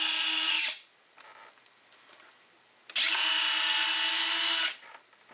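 Electric retractable landing gear (Durafly DH Vampire replacement retract set) on a foam-board RC jet, whining steadily as the gear cycles. One run ends about half a second in, and a second run of nearly two seconds starts about halfway through.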